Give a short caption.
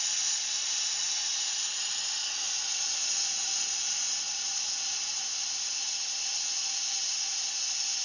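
Compressed air hissing steadily out of the open drain of an inline moisture filter bowl, blowing the water it has trapped out into a tin can.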